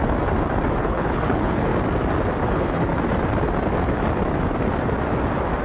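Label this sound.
wind noise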